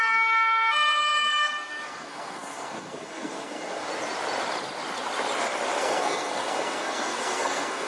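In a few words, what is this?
siren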